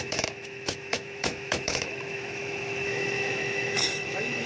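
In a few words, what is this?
hammer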